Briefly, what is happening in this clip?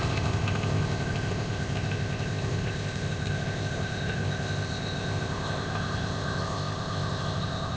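Bobcat MT55 mini track loader's diesel engine idling steadily with an even low hum.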